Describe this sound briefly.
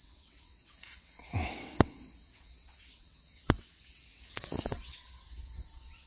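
Steady, high-pitched insect trilling, faint and unbroken, with a few sharp clicks and taps scattered through it.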